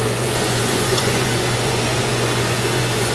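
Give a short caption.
A steady low hum of room equipment, with a few faint light clicks and no loud event.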